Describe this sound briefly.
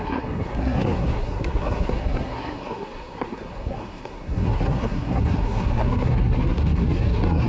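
Wind buffeting the microphone as a mountain bike rolls fast down a rough trail, with tyre noise and the bike knocking and rattling over the ground.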